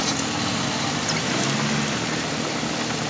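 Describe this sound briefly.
Takeuchi TB125 mini excavator's diesel engine running while the boom and bucket dig, its pitch shifting as the hydraulics take load.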